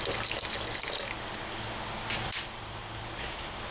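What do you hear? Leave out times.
Broth simmering in a stainless steel pot over a gas burner, a steady hiss, with a metal spoon and ladle clinking sharply against the pot now and then as seasoning is stirred in.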